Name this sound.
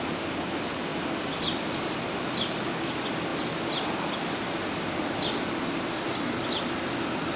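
birds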